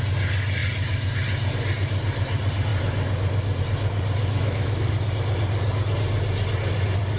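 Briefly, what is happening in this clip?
Freight train's double-stack container well cars rolling past, a steady low rumble of steel wheels on the rails.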